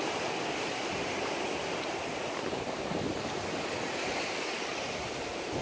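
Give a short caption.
Ocean surf washing up on a sandy beach: a steady rush of waves with no distinct breaks.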